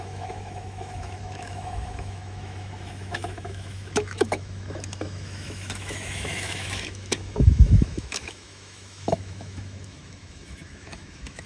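Toy monster truck being handled and knocked about: scattered plastic clicks and knocks, with a loud heavy thump about seven and a half seconds in, over a steady low hum that stops about nine and a half seconds in.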